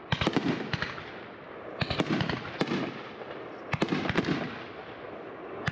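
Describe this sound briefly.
A 16-shot, 50 mm, 1,000-gram Nishiki Kamuro firework cake firing. Launch thumps and bursting shells follow one another in a steady string, each report trailing off in echo.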